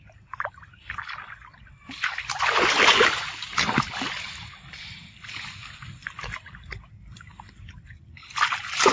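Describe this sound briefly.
Water splashing and sloshing as macaques swim and dive in a pool.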